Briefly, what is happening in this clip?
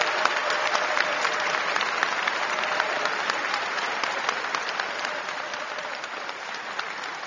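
A large audience applauding, the clapping slowly dying down.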